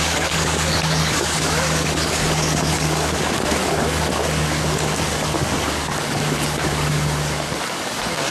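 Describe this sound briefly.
Outdoor ambience on a forest trail.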